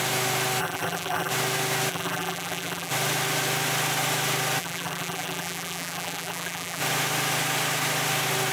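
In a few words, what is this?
car engine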